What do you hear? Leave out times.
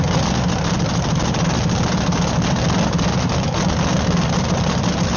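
Supercharged V8 of a front-engine AA/Fuel dragster idling, loud and steady, just after being fired up.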